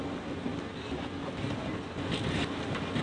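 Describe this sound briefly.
John Deere 325G compact track loader's diesel engine running under work as the machine drives and grades dirt. Its sound swells and eases in turns as the loader moves off and comes back, with scattered knocks and clanks over it.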